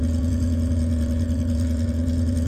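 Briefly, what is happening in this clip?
A vehicle engine idling: a steady, unchanging low drone with an even hum above it.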